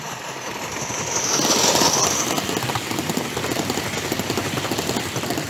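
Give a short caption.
Gauge 1 model trains running on garden track.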